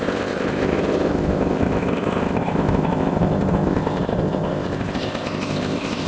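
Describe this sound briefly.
Mini bike's small single-cylinder engine running steadily under way, heard close up from the rider's helmet, with other mini bike engines running nearby.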